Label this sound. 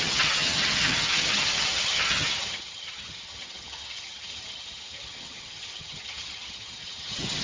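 water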